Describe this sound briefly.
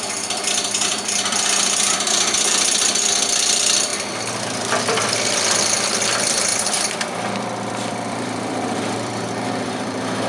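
Electric belt-fed vegetable cutting machine (ORIMAS BC-02) running and slicing carrots: a steady motor hum under a dense, rapid mechanical clatter.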